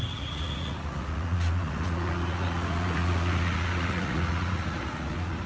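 Street traffic: a motor vehicle's engine running close by, its low hum swelling about one and a half seconds in and fading near the end.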